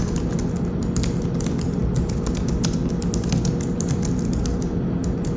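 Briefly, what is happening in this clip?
Typing on a computer keyboard: a run of quick, irregular keystrokes, faint, over a low steady hum.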